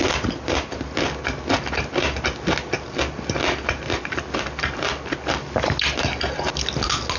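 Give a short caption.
Tanghulu being eaten: the hard candied-sugar shell on the fruit cracking between the teeth in many sharp, irregular crunches, with chewing between them.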